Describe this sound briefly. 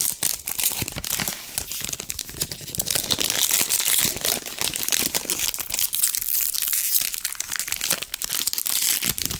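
Foil wrapper of a Magic.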